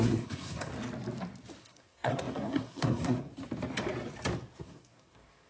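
A plastic recycling bin being handled and set into a wire pull-out rack under a sink. A rush of plastic scraping and rubbing at the start fades out, then comes a run of light knocks and clicks as the bin seats in the frame.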